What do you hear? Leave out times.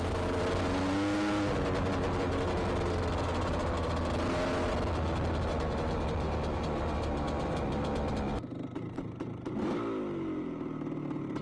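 1981 Husqvarna 430CR two-stroke single-cylinder engine heard from the rider's breast pocket while riding, freshly rejetted with a repacked muffler.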